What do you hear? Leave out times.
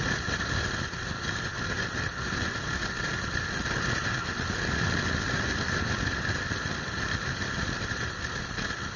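Motorcycle cruising at expressway speed: steady engine and road noise with wind rushing over the microphone. The wind swells into louder gusts several times, from a strong crosswind.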